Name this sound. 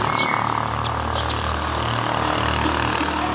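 engine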